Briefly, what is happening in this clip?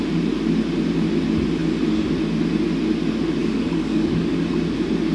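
Steady low hum with a faint hiss and no distinct events: background room tone.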